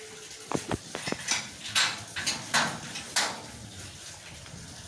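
Padlock and slide bolt on a steel gate being unlocked and drawn by hand: a quick string of sharp metallic clinks and clanks over a few seconds, starting about half a second in.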